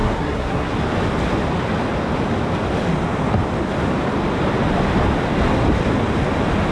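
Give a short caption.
Loud, steady rush of whitewater rapids.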